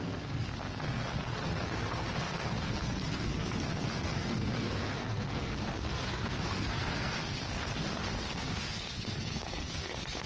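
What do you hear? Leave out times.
Steady rain falling on a paved lane, spattering on wet concrete and walls, with a low rumble under it for much of the time.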